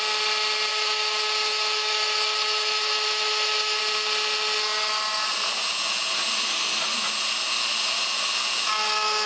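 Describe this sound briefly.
ShopBot CNC router spindle, set to speed 3 of 6, driving a 1/8-inch carbide end mill through steel plate. It makes a loud, steady ringing whine while cutting.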